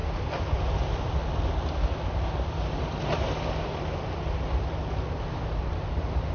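Choppy sea water washing and splashing around shoreline boulders, under strong wind buffeting the microphone with a steady low rumble.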